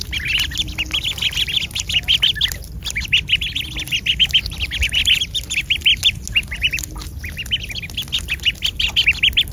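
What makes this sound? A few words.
duckling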